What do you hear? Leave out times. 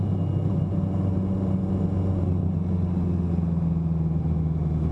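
Engine of a road vehicle running steadily on the move, with road noise underneath.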